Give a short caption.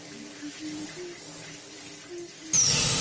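Shower water running onto the floor of a bathtub, a steady hiss.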